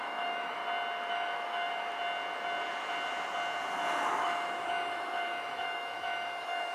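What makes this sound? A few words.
crossing bell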